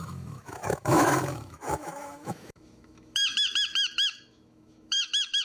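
A tiger roaring, loudest about a second in. Then come two short bouts of quick, clear, repeated bird chirps, about seven a second.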